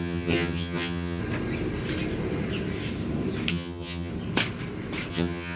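Scattered knocks and rattles of a child's bicycle and a kick scooter being lifted, carried and set down on a tiled patio, with a few sharp clanks.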